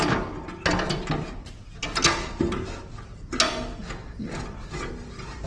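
Hand ratchet wrench clicking in short strokes with several sharp metal knocks, roughly a second apart, as bolts are run into a steel plate on the stump grinder's frame.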